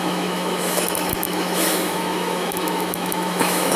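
A few faint clicks and crackles from a 3D-printed Taulman 618 nylon gear being twisted by hand, its printed layers starting to delaminate, over a steady low hum.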